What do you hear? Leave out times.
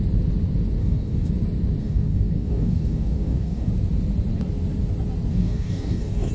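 Steady low roar of cabin noise inside an Airbus A320-200 airliner descending on approach: engine and airflow noise heard through the fuselage.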